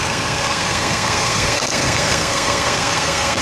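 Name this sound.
ambient noise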